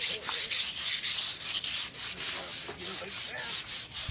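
Rapid, even scraping and brushing strokes, about four a second, as dirt and grit are rubbed off the concrete rim of a storm-drain catch basin.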